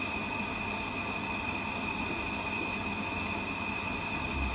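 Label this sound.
washing machine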